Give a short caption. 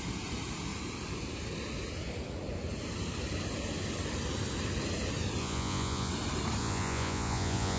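Steady rushing noise of a vehicle in motion, heaviest in the low range, with wind noise mixed in.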